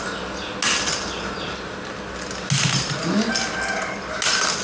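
A hollow plastic toy ball tossed up and caught in a hand: three sharp slaps, about two seconds apart.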